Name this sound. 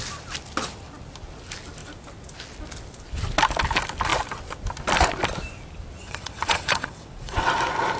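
chicken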